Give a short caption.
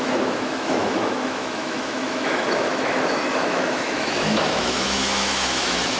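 Mazak Integrex 200SY CNC mill-turn centre running a program, with steady machine noise throughout.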